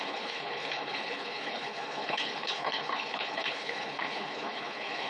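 Light clicks and taps of a spoon working in a plastic measuring jug of soap batter, a handful of them bunched together from about two and a half to four and a half seconds in, over the steady hum of an electric fan.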